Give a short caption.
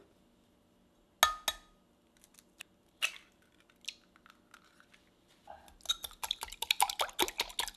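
Kitchen work: utensils clinking against dishes and bowls, a long run of fast, rhythmic stirring in a bowl, and short bursts of running water.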